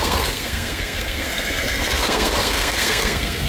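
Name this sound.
ocean waves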